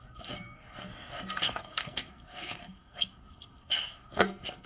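Irregular light metallic clicks and clunks, a few each second, as a 5 hp Briggs & Stratton engine and its reduction gearbox are turned over by hand. The engine has real good compression, and the owner is fighting to turn it over.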